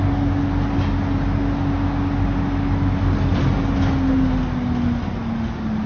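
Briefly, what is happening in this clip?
Inside a moving Alexander Dennis Enviro 200 single-deck bus.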